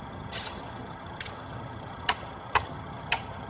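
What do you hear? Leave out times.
Blade chopping side branches off a long wooden sapling pole.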